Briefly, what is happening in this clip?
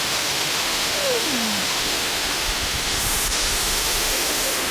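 Steady rush of a waterfall's falling water.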